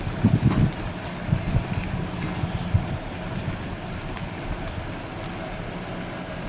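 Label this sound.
wind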